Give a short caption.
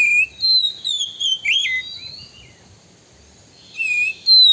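Oriental magpie-robin (kacer) singing.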